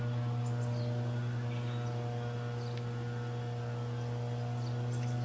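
Grass-mowing machine's small engine running steadily at constant speed, a continuous drone.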